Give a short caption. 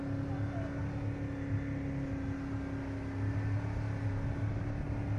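Motorboat engine running steadily at cruising speed: a loud, steady drone.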